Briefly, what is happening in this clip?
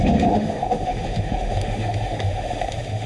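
Underwater sound through a camera housing.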